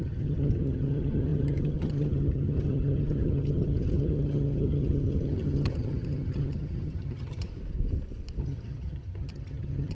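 Mountain bike riding fast down a dirt singletrack, heard from a camera mounted on the bike: a loud, steady rumble of wind on the microphone and tyres on the trail, with a few sharp clicks and rattles from the bike over the bumps. The rumble eases a little over the last few seconds.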